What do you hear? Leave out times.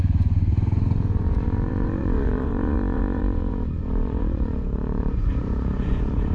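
Single-cylinder four-stroke trail motorcycle engine running under load through soft sand, its pitch rising and falling with the throttle.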